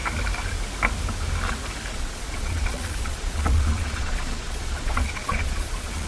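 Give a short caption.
Water sounds of a Hobie Revolution 16 kayak being paddled.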